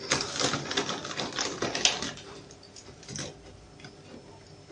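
A light, airy puffed crisp being crunched in the mouth: a run of quick crackly clicks for about two seconds, then a few more about three and a half seconds in.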